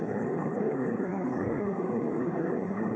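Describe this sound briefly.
Steady cabin noise of an Airbus A330 climbing after take-off: jet engines and rushing air, heard from inside the passenger cabin at a constant level.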